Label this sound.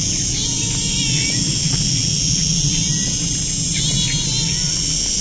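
rooster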